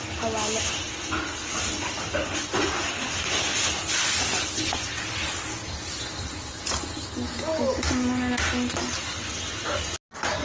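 Kitchen knife handling and cutting garlic on a plastic cutting board, with two sharp knocks a little after eight seconds in. Voices are heard in the background.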